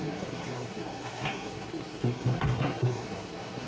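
A vertical foregrip clicking and knocking against an M4 replica's Picatinny rail as it is slid into position: one light click about one and a half seconds in, then a short cluster of knocks over the following second.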